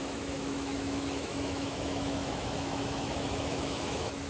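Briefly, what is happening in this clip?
Devkund waterfall.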